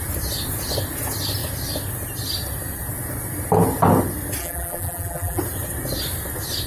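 A china plate set down on the worktop with two sharp knocks about three and a half seconds in, while a bird chirps in the background, repeated short chirps about twice a second.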